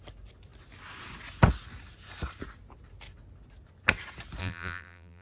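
Pages of a book being turned by hand: two rustling swishes of paper, each with a sharp snap as a page flips over, one about one and a half seconds in and the other about four seconds in.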